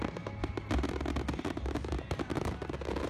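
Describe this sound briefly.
Fireworks display in a dense barrage: many shells bursting in quick succession, a continuous run of bangs and crackle with no pause.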